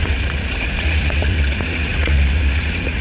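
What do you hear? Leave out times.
Footsteps wading through shin-deep floodwater, the water sloshing around the legs, over a steady low engine hum.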